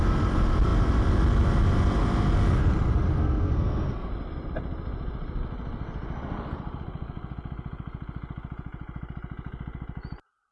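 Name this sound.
motorcycle engine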